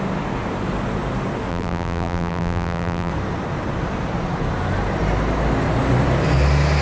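Boeing 787-9 on final approach with its landing gear down: a steady jet rumble that grows louder over the last few seconds as the airliner nears. A high whine rises and then falls in pitch near the end.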